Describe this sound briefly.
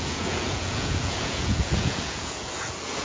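High-pressure spray from a self-service car wash wand hitting a car's body panels, a steady hiss of water spray.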